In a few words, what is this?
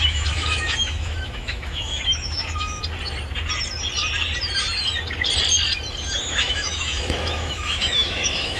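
bird flock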